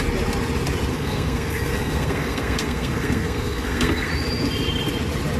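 Steady low rumble of street traffic, with a few sharp clicks and a couple of short high chirps.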